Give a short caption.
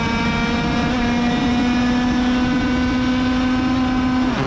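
Onboard sound of a 100cc two-stroke kart engine under full throttle, its pitch climbing steadily as the kart accelerates down a straight.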